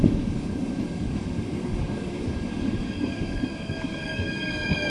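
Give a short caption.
NS Sprinter electric multiple unit pulling in alongside the platform.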